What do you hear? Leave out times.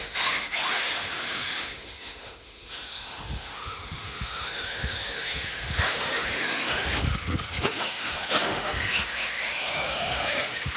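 Mugen Seiki radio-controlled off-road buggy running on a grass track, its motor note rising and falling as it accelerates and slows through the corners and jumps.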